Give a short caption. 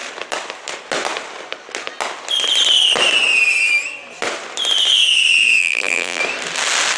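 Fireworks display: a run of sharp bangs and crackles from bursting aerial shells.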